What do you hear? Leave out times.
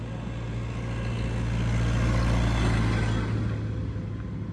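A motor vehicle passing close.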